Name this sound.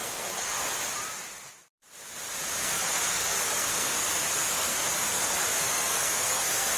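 waterfall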